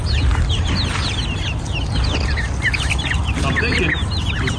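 A flock of young chicks peeping, many short downward-sliding chirps overlapping without a break.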